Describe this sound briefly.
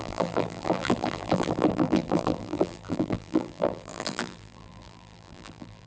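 Plastic battery cover of a 2005 Chevy Equinox clicking and knocking as it is slid and pressed into its housing.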